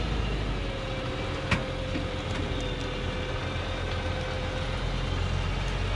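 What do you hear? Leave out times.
Engine of a loaded old Thaco Forland truck running at low revs as it crawls down a steep dirt slope, a steady low drone.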